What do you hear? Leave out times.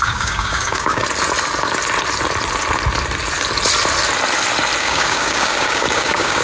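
Pieces of lamb frying in hot fat in a large steel wok, a steady, dense sizzle that starts abruptly.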